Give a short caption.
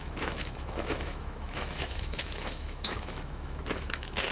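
Footsteps on gravel: a scatter of small, irregular clicks and crackles over a faint background hiss.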